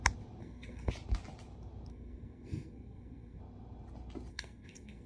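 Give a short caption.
A small dog playing with a plush carrot toy: scattered sharp clicks.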